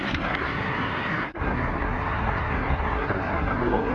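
Wind and surf noise on a beach. A sudden cut comes about one and a half seconds in, then steady road rumble and wind noise from riding in a moving vehicle.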